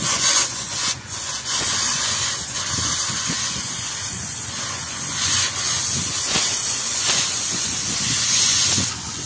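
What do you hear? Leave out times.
Oxy-fuel gas torch hissing as its flame works on rusted steel, in long stretches.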